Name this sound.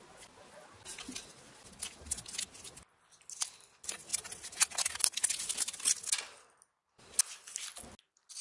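spray gun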